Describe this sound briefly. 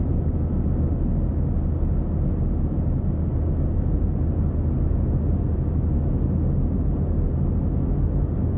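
A car driving at steady speed on a motorway: a continuous, even low rumble of engine and road noise with no change in pace.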